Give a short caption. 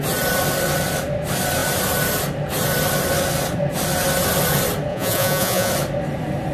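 Roland SP-540V wide-format inkjet printer printing a head alignment test pattern.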